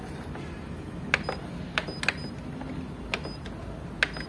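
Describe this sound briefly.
Fuji Xerox DocuCentre-V 2060 copier control-panel keys being pressed in quick groups. Each press is a sharp click, several with a short high beep.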